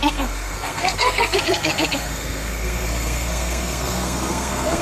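A toddler giggling and babbling in short bursts during the first two seconds, then a vehicle engine running steadily in the background, a low rumble that grows slightly louder.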